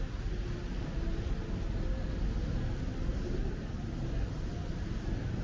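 Street traffic: vehicle engines running close by, a steady low rumble with no single sharp event.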